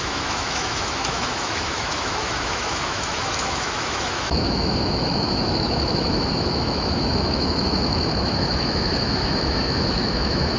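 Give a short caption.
Steady hiss of rain.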